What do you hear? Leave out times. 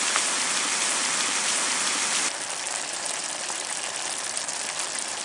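Sliced meat and Korean chili sauce sizzling and bubbling in a hot grill pan over a gas flame.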